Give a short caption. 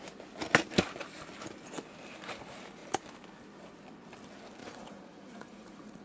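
A cardboard shipping box being opened by hand: packing tape slit with a pen tip and the flaps pulled back.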